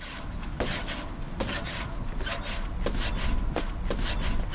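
Shoes striking and scuffing a hard outdoor surface as a person runs, jumps and lands: about seven irregular thuds over a low, steady rumble.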